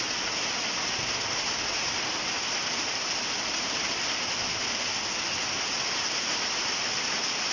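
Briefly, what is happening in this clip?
Steady rain falling through tree foliage: an even, unbroken hiss.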